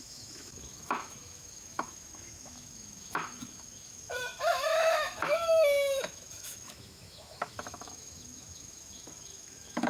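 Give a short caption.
A large kitchen knife slices small green figs on a plastic cutting board.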